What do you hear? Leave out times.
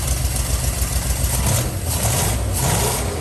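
Cammed 383 small-block Chevy V8 running on Holley Sniper throttle-body fuel injection, idling steadily.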